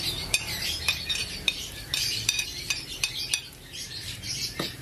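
Chopped shallots, garlic and chillies sizzling in hot oil in a pan, with a metal spatula scraping and clicking against the pan again and again as they are stir-fried.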